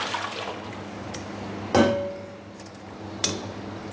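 Soaking water poured out of a steel pot into a sink, splashing and fading away, with one metal clank of the pot that rings briefly about two seconds in.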